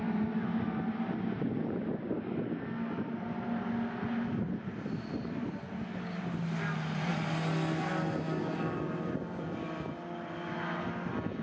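Racing pickup truck engines running hard on a circuit, several trucks passing in turn with their engine notes shifting in pitch. The loudest, nearest pass comes about six and a half to seven and a half seconds in.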